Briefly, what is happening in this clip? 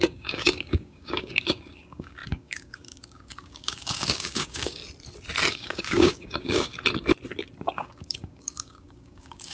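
Close-miked crunching bites and chewing of crispy fried chicken, with loud irregular crunches.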